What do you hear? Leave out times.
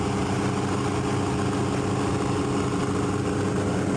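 Go-fast powerboat engines running steadily at speed, with water rushing and wind.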